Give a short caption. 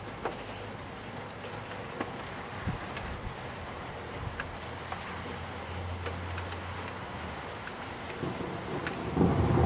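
Heavy thunderstorm downpour, rain pattering steadily with scattered drop ticks.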